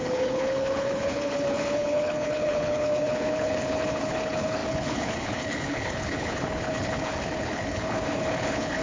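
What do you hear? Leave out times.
Kunray 3000-watt 72-volt brushless go-kart motor whining as the kart pulls away from a standstill in its high setting carrying two riders, about 300 pounds.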